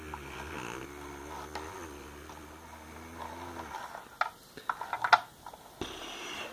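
A low, wavering humming drone made by mouth in imitation of a vehicle engine, then a run of sharp plastic clicks and knocks as the toy ambulance is handled and pushed across the play mat. Near the end comes a short vocal sound falling in pitch.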